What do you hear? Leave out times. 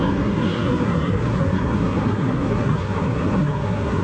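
Heavy truck's diesel engine running steadily over constant traffic and site noise.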